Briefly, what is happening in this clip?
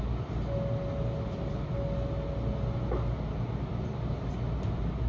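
Steady low hum inside a Shinkansen car standing at a station platform, from the stationary train's running equipment. A few faint clicks and brief faint tones sit over it.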